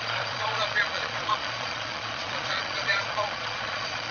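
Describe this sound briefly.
Truck-mounted well-drilling rig's engine running steadily while HDPE geothermal loop pipe is fed into the borehole.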